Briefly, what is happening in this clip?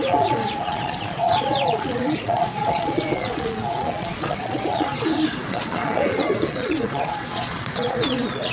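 Fancy pigeons cooing, many low coos overlapping one another throughout.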